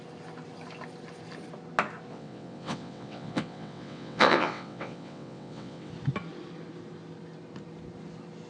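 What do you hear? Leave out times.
Scattered clinks of a wire whisk against a stainless steel saucepan.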